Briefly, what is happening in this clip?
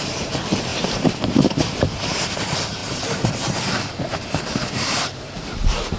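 Hand rustling and scraping against car carpet and plastic trim while pushing a dash cam power cable in behind the carpet.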